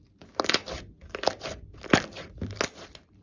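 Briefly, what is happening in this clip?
Glossy slime being stretched, folded and squeezed by hand, giving several bursts of wet crackling and popping.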